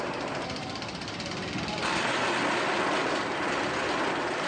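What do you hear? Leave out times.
Wooden roller coaster's chain lift running, with its electric drive motor and gearbox.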